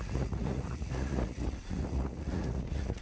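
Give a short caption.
Wind rushing over the camera microphone and the rattle of a Giant Trance mountain bike descending a dry dirt trail at speed: tyres running over loose dirt and the bike knocking over bumps.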